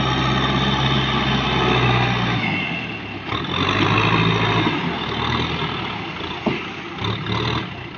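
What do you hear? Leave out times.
Kubota tractor's diesel engine working under load as it pushes a front blade of mud through a flooded rice paddy.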